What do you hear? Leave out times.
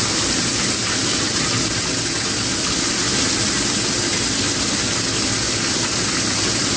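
Water pouring into the tub of a Magic Chef 20-pound top-load washing machine as it fills, a steady rushing hiss.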